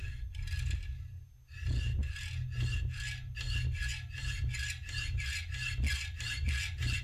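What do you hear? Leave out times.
Hacksaw cutting a slot into a small metal keeper clamped in a vise: a few short starting strokes, a brief pause.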